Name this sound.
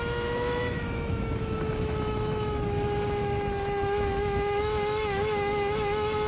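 race car engine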